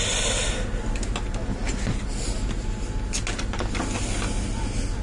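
Cloth sliding and rustling across a tabletop for about a second, then a few light, sharp clicks and taps of small objects being handled.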